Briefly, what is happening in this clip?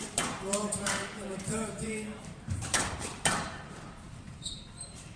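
Squash rally: the ball cracking off rackets and the court walls in a string of sharp hits at irregular intervals, echoing in the court.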